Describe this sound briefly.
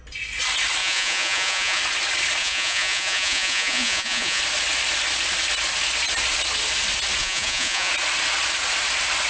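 Whole fish frying in hot oil in a steel wok.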